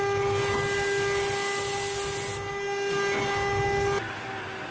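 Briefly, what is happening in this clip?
Multi-spindle CNC router carving a wooden panel.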